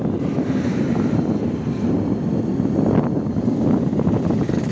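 Wind buffeting the microphone on a moving motorcycle, over steady engine and road noise.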